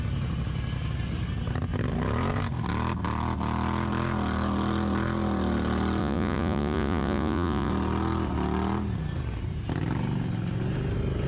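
ATV engine revving: it climbs to high revs about two and a half seconds in, holds there for about six seconds, then drops back to a lower, rougher running sound.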